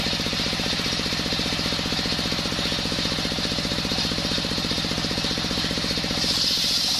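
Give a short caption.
Circular saw bench ripping a coconut-wood log, its blade belt-driven by a stationary diesel engine that runs steadily under the cutting noise.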